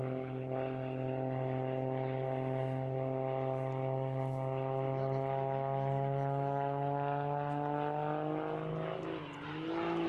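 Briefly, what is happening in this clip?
Aerobatic propeller airplane's piston engine and propeller running in flight: a loud, steady, pitched drone.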